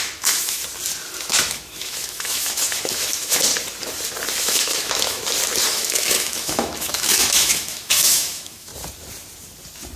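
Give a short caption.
Clear plastic polybag crinkling and rustling in irregular bursts as a T-shirt is handled in it and pulled out.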